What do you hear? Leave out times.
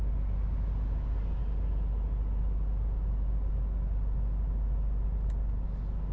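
A MAN TGX semi truck driving at steady speed: its diesel engine runs evenly under a constant low road rumble.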